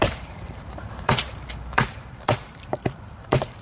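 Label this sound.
hatchet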